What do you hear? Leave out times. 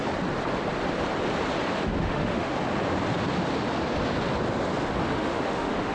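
River Dee white-water rapids rushing and churning over rocks, heard from right at the water surface as a loud, steady wash, with occasional low buffeting on the microphone.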